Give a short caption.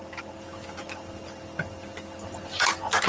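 A few faint, soft clicks and taps of tarot cards being handled and laid down, over a faint steady hum.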